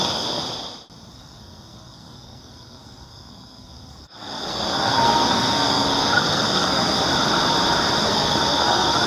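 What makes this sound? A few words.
insects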